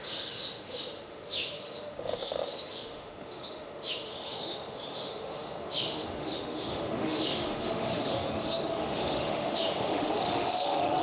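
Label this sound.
bird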